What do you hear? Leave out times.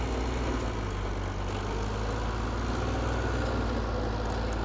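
Heavy diesel engine of a bulldozer running steadily while it works.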